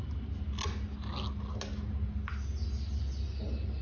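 Hands handling leather and small tools: three sharp clicks, the first about a second in and the other two over the next second and a half, with soft rustling between, over a steady low hum.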